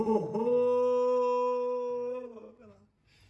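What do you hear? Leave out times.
A man's voice sings a short fanfare-like phrase.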